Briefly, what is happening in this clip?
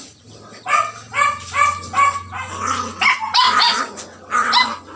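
Two puppies play-fighting, yapping in quick runs of short high barks.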